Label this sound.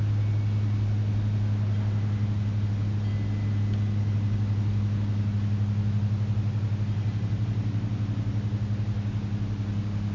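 motor hum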